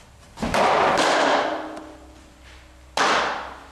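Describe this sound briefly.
Pitched softballs striking their target.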